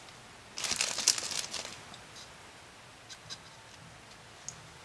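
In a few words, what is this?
food handling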